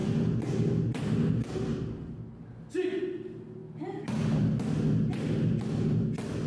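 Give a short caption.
Round kick pads struck by repeated shin kicks in quick succession, a run of sharp thuds.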